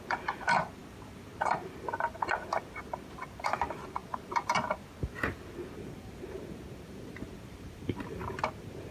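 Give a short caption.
Handling noise: irregular small clicks and taps as a plastic scale model tank is turned in the fingers. They come in clusters with quiet gaps, not as an even tick.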